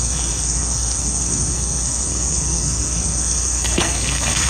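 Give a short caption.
Steady high-pitched insect chorus over a low, even rumble, with short chirps a few times.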